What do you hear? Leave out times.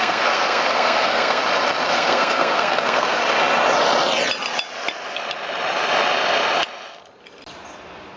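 Handheld gas torch burning with a steady hiss, its flame played over melted wax.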